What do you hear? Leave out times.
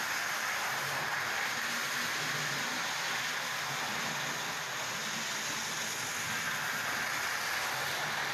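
Model train running on the layout's track: a steady rolling rumble of wheels on rails and the motor's whirr, with irregular low knocks.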